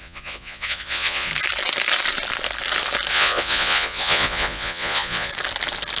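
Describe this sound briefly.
Plastic packaging of a diamond painting kit crinkling as the bags of diamond drills are handled and opened.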